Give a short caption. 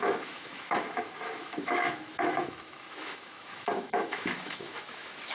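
Handling noises: a paper sheet rustling.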